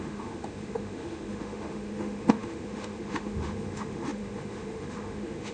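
Light clicks and taps of a hand handling a glass jar of homemade jam with a plastic screw lid, with one sharper knock about two seconds in, over a faint steady hum.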